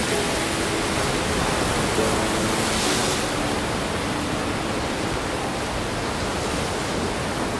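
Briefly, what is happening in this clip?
Gale-driven storm-surge waves breaking on a rocky lakeshore with wind: a loud, steady rush of surf that swells a little now and then.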